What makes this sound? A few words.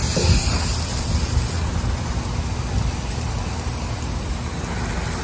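garden hose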